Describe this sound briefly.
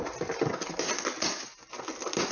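A 2019-20 Panini Mosaic basketball blaster box being opened by hand: its wrapper and cardboard tearing and crinkling, with sharp clicks and taps as the foil packs come out and are stacked on the table.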